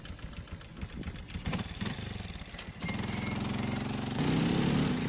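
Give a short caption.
Underbone motorcycle: a few clicks.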